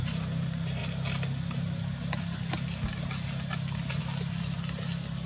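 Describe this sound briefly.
Steady low hum of an idling engine.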